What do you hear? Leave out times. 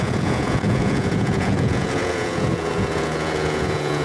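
X-1 pocket bike's small two-stroke engine running steadily while riding.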